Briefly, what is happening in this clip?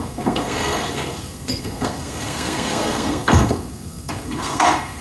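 Vertical wall-mounted mat cutter and blue mat board being worked: sharp knocks and clatter.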